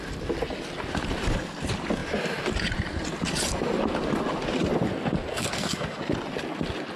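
Footsteps crunching through dry leaf litter on a forest floor, with irregular sharp clicks and knocks.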